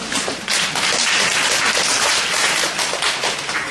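Audience applauding: many hands clapping together, swelling in the first second and dying away near the end.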